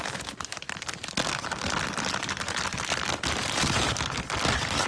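Clear plastic bag crinkling and crackling as gloved hands handle it and draw out a tool, a dense run of crackles that grows louder after about two seconds.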